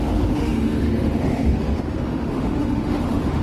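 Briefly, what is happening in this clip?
Steady wind noise buffeting the microphone while riding a bicycle along a paved street, with a faint low hum underneath.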